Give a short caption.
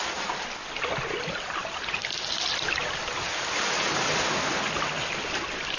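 Ocean surf: waves breaking and washing in.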